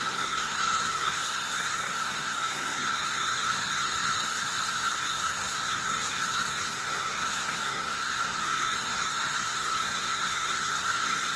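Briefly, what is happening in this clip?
Band saw running with a steady high-pitched whine while its blade cuts short blocks of wood.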